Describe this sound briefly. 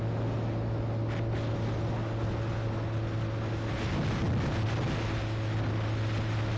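Suzuki Hayabusa's inline-four engine running at a steady cruise, buried in heavy wind buffeting on the camera microphone.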